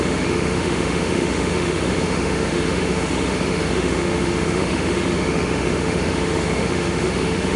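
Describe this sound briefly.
The engine of a helical-pier installation machine running steadily as it drives a helical pier into the ground.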